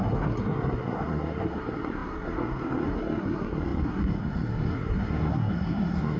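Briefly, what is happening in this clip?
A vehicle's engine running steadily.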